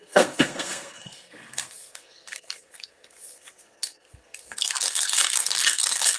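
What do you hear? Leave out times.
Foil trading-card packs and their box being torn open and handled, a run of irregular tearing and crinkling with a few sharp rips.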